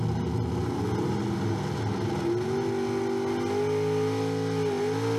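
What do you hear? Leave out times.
Pickup truck engine under full load pulling a weight-transfer sled.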